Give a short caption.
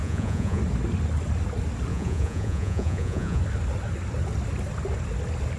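Outdoor ambience.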